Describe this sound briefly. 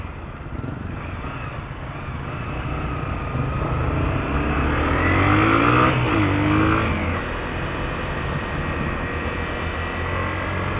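Motorcycle engine heard from the rider's seat, accelerating through traffic.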